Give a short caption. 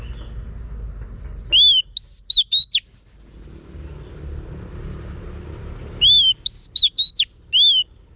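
Female Oriental magpie-robin singing.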